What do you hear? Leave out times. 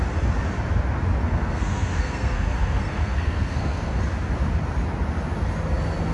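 Freight train cars rolling across an elevated rail bridge: a steady, continuous rumble.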